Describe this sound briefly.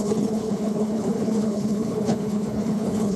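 Kita-Osaka Kyuko 8000 series subway train pulling out and accelerating: its VVVF inverter and traction motors whine in several tones that climb steadily in pitch, over the steady rumble of the wheels on the track.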